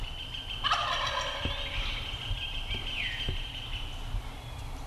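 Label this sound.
turkey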